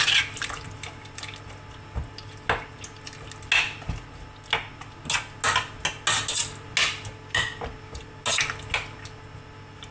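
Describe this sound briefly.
Metal spoon stirring chopped tomatoes in a steel pot: irregular clinks and scrapes against the pot's sides and bottom, a few ringing briefly.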